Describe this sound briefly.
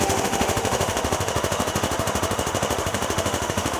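Topland 5 HP single-cylinder diesel engine running steadily under load, driving a water pump, with a rapid, even firing beat.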